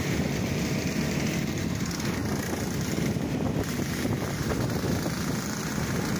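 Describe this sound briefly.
Small motorcycle and scooter engines running steadily on the move, heard from a riding motorcycle among the group.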